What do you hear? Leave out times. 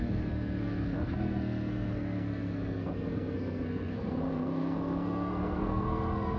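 Yamaha MT-10's crossplane inline-four engine from the rider's seat, pulling through the gears: its pitch climbs, drops sharply at each upshift, and sinks away when the throttle is rolled off for bends. Wind rush runs underneath.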